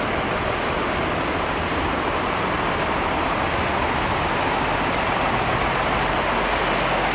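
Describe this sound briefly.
Floodwater rushing steadily across a street.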